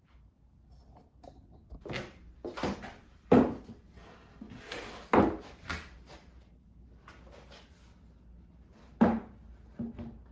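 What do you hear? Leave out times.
2x4 lumber knocking and clattering against wood and the floor as a workbench frame and its legs are handled.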